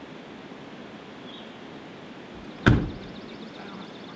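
A van door slammed shut once, about three seconds in: a single sharp thump with a short ring-out, over steady background noise.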